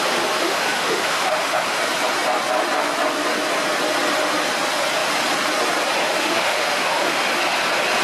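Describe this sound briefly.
Hot chemical pressure-washer jet spraying an acid-stripped alloy wheel in a wash booth, rinsing off the stripping acid.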